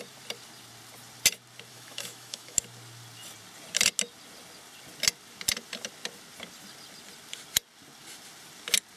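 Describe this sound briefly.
Scattered sharp metal clicks and clacks of an M1 Carbine's steel operating slide and bolt being worked by hand on the receiver as the slide's lugs are seated in their notches.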